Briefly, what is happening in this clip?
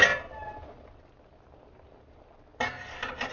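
Stainless steel lid clanking against a steel kadhai as it is handled and lifted off.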